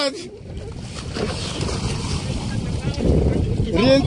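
Shallow seawater sloshing and splashing with wind buffeting the microphone, a rough rumbling noise that grows louder after the first second.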